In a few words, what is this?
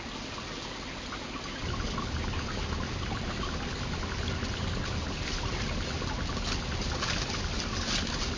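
stream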